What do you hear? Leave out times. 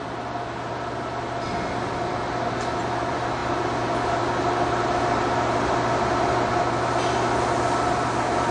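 Electric motor and gear reducer driving a Readco twin-shaft jacketed continuous mixer, running with a steady hum and several held tones.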